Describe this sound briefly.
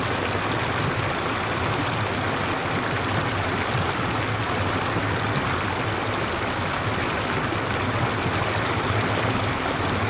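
Water showering down like heavy rain from a hose-fed artificial rain shower, a steady even hiss of falling drops.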